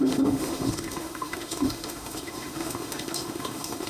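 Hot water from an electric kettle pouring in a steady stream over a glass bottle held in a sink, heating the scored line before the bottle is plunged into ice water to snap it off. A few sharp knocks sound near the start.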